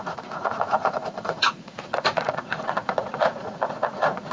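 A hand screwdriver backing small screws out of a plastic speaker housing: a run of irregular small clicks and scratchy ticks.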